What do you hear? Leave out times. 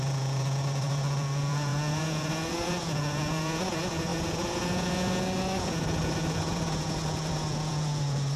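Superkart's 250cc two-stroke engine at racing speed, its pitch climbing again and again as it accelerates and dropping back between climbs as it slows for corners.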